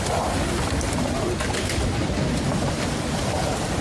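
Field sound of riot police clearing a tent camp: plastic sheeting rustling and a few sharp clatters around the middle, over a steady low rumble.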